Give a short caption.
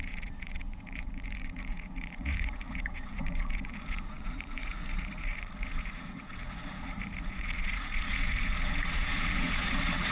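Rushing wind and tyre noise from a car driving over snow, heard through a camera mounted on the outside of the body.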